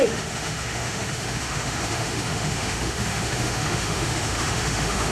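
Steady sound of water moving in a swimming pool, even and without distinct splashes, after a short voice sound at the very start.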